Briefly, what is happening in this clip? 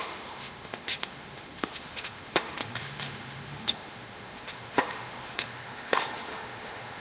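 Tennis rally on a hard court.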